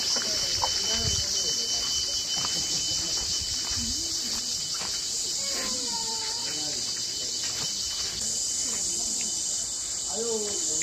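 Steady, high-pitched chorus of insects, with faint voices in the background.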